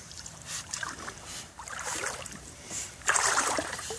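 Water sloshing and lapping around a miniature poodle as she paddles through shallow water, with a louder splashing rush about three seconds in.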